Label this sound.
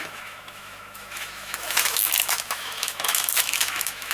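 plastic film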